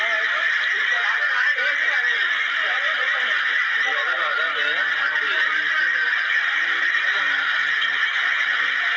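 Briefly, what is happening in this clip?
Heavy rain pouring steadily onto a flooded street and an overhead awning, a continuous loud hiss, with people's voices talking intermittently underneath.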